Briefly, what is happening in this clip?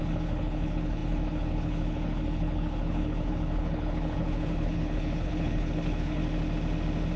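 John Deere 2032R compact tractor's three-cylinder diesel engine running steadily.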